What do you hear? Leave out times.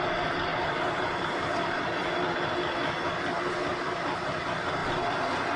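Takisawa 14x40 metal lathe running with no cut, its spindle and gear train, including a 3D-printed plastic change gear, turning the lead screw. A steady mechanical hum with a few steady tones, unchanging throughout.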